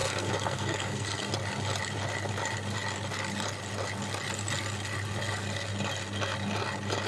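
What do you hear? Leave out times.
A plastic bag of coloured Oreo cookies crinkling as it is handled.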